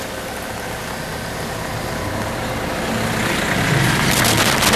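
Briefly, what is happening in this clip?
A motor vehicle passing on a rain-wet road.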